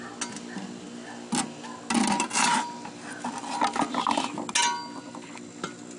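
Metal shovel blade scraping and clinking against a concrete pool deck and a plastic pool skimmer lid as the lid is pried up and off. A few sharp knocks, the loudest about four seconds in, over a faint steady hum.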